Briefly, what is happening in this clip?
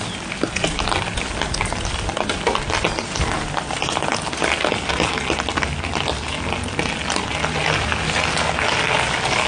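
Light rain falling, with irregular sharp drips and drops striking hard surfaces close by over a steady patter.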